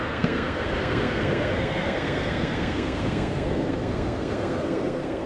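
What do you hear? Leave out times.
Steady noise of sea surf and wind buffeting the microphone, swelling gently, with a few faint clicks.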